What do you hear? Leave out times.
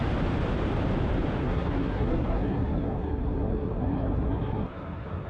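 Ocean surf breaking and washing up a beach, a steady rush.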